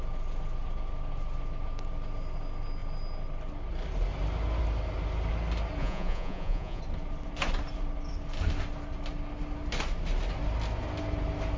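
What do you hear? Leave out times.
Inside a 2003 Scania N94UD Omnidekka double-decker bus.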